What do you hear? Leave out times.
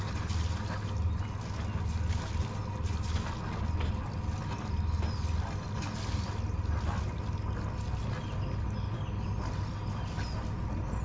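Sailing yacht's inboard engine running steadily while motoring.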